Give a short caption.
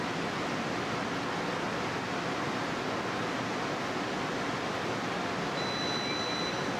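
Steady rushing noise of an electric commuter train standing at the platform with its onboard equipment running.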